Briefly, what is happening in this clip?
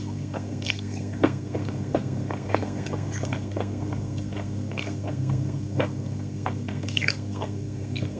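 Close-miked chewing, with irregular crunches and wet mouth clicks, over a steady low hum.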